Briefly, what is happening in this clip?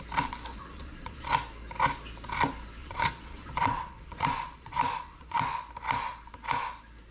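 Kitchen knife slicing carrots on a plastic cutting board.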